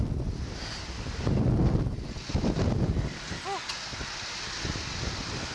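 Wind buffeting the on-board camera's microphone in gusts as the slingshot ride capsule swings, loudest near the start and again from about one to two and a half seconds in. A short vocal sound from a rider comes about three and a half seconds in.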